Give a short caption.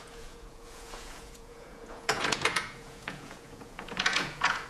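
Footsteps and door handling in a house.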